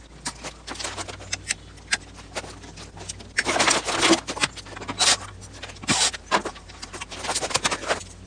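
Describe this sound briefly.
Irregular clattering knocks and scrapes of a CRT television being taken apart by hand: the plastic back casing handled, wires pulled and the copper deflection yoke worked loose from the picture tube's neck.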